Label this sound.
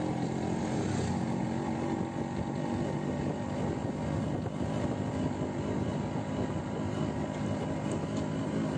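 motorcycle engine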